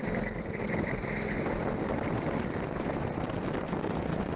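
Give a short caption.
Racing kart's engine running hard at speed, heard from the kart itself with wind rushing over the microphone.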